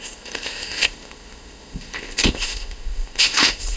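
Handling of trading cards and their plastic pack wrappers: a few light taps as cards are laid down, then the foil-plastic wrappers of Score football card packs crinkling as they are picked up, loudest near the end.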